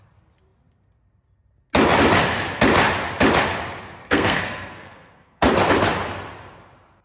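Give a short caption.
Pistol shots echoing in an indoor shooting range: seven sharp reports, each with a long fading reverberation.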